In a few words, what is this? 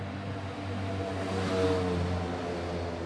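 car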